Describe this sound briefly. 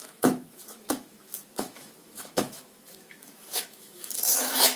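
Table knife spreading thick boiled condensed milk over a crisp wafer cake sheet: a long string of short, irregular scrapes and taps of the blade on the wafer.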